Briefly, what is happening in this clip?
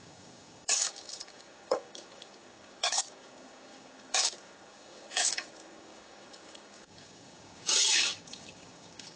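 Serving utensil knocking and clinking against a pan and plate as pasta is dished up.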